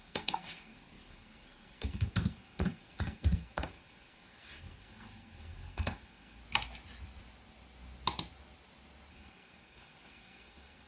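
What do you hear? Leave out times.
Typing on a computer keyboard: faint key clicks in short quick runs with pauses between.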